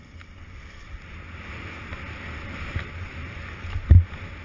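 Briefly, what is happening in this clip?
Skis sliding fast over packed snow: a steady scraping hiss that builds as speed picks up, with low wind rumble on the microphone.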